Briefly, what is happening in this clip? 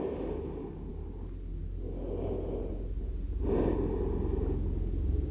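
A person breathing slowly and deeply in a yoga stretch: four long, airy breath sounds in turn, inhaling through the nose and exhaling.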